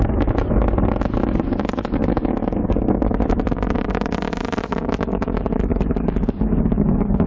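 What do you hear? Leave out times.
Rocket engines during ascent, heard from the ground: a steady, crackling rumble with a slowly shifting hollow tone, fading slightly as the rocket climbs away.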